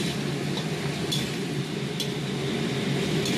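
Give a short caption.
Cabbage and dried pork stir-frying in a wok over a steady sizzle, a metal spatula scraping and clinking against the pan.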